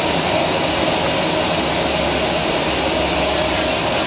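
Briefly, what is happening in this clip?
A steady, even rushing noise with a faint hum in it, without breaks or distinct events.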